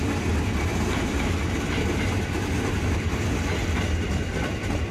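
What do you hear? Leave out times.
KRL commuter electric train running past on ballasted track.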